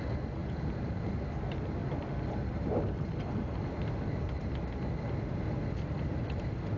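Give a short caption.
Cabin noise of an AVE high-speed train at speed, heard inside the carriage: a steady, loud low rumble and rush of the running train.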